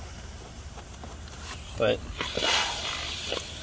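Steam iron held over carpet: a click, then a short hiss of steam about two and a half seconds in, over a low steady rumble.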